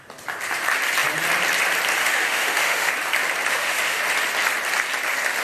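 A large audience of school students clapping, starting about half a second in and going on steadily.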